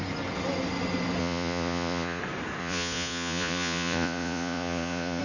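Concrete pump truck running steadily as it pumps concrete through the hose, a low machine hum with a loud hiss for about a second midway. About two-thirds of the way through, the hum changes abruptly.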